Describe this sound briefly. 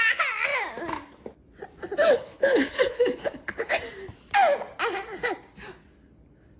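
Toddler laughing hard in about seven bouts, with short pauses between them.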